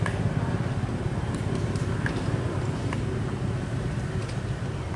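Steady low outdoor rumble, like distant traffic or wind on the microphone, with a few brief high chirps.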